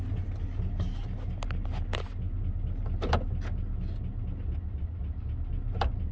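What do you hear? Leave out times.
Chevy 5.3-litre V8 idling in gear, heard from inside the cab as a steady low running sound, with a few sharp clicks scattered through it. The engine is running with almost no oil and only about 5 psi of oil pressure, and the owner fears it is seizing.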